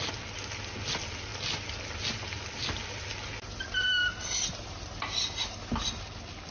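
Kitchen knife chopping green onions on a wooden cutting board, a sharp chop about every half second, over a low steady sizzle from the frying pan. A short high squeak comes about three and a half seconds in, and a brief, louder vocal sound near the end.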